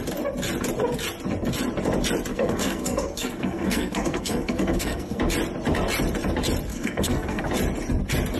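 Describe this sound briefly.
Hand tool clicking and scraping on the metal clamps of a Humvee's air filter canister as the cover is unfastened: a string of irregular metallic clicks and clanks.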